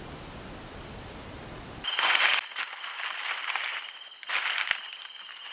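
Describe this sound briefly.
Trail-camera sound at night: a steady high insect call with repeated crackling and rustling of dry leaf litter as a giant anteater forages. Before it, only a steady outdoor hiss.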